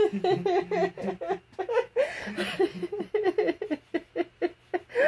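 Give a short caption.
A woman in a long fit of hard laughter, coming in repeated short bursts with breaths between them.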